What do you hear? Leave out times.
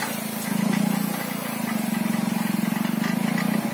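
Small motorcycle engine running at low speed while towing a steel soil-levelling bar through loose soil.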